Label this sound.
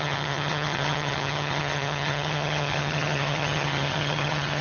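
diesel engine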